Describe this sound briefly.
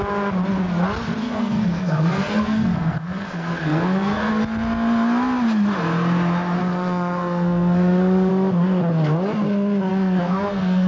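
Competition hatchback engine at full throttle on a twisting road course.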